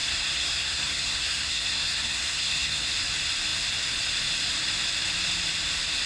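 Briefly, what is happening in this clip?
Water pouring in thin streams down a fountain wall and splashing onto the pavement: a steady, even hiss.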